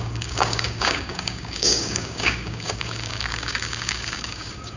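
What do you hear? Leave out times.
Hands squeezing and stretching a large glittery slime, its sticky surface giving off quick crackling, popping clicks.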